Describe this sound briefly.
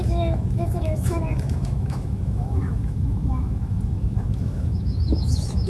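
A child's voice talking indistinctly in short bursts over a steady low rumble.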